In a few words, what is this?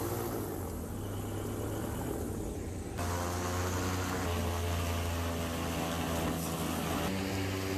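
airboat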